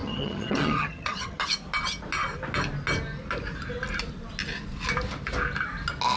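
Metal spoons clinking and scraping against small bowls during eating, a run of many short, sharp clinks. A brief voice sound near the end.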